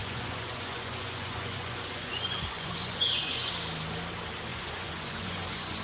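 Steady outdoor background hiss, with a small bird's brief high-pitched call a little over two seconds in: a short rising chirp followed by a couple of sharp high notes.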